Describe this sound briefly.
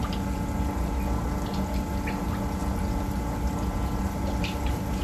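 Pork chop deep-frying in hot oil in an electric deep fryer: a steady bubbling sizzle with a few small pops scattered through it.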